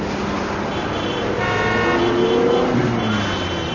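Road traffic: a passing vehicle's engine rising in pitch, with a horn sounding for about a second midway.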